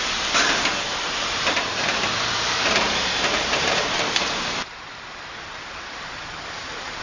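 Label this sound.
cookware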